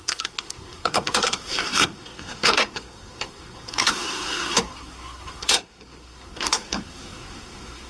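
Fisher Studio-Standard double cassette deck being loaded and started: a run of plastic clicks and clunks as the cassette goes in, the door snaps shut and the play key is pressed, with a short whir of the tape transport engaging about three and a half seconds in.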